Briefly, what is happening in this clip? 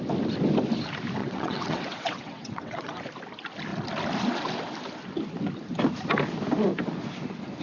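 Wind buffeting the microphone over water washing along a moving kayak's hull.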